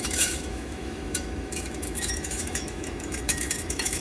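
Scattered light clicks and clinks as a silicon wafer, held in metal tweezers, is handled against a quartz wafer boat, over a steady low background hum.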